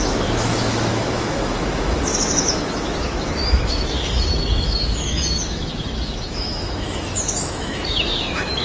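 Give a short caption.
Outdoor ambience: a steady faint background hiss.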